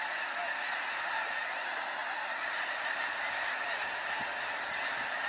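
A huge flock of geese calling all at once, a steady, dense din of overlapping honks.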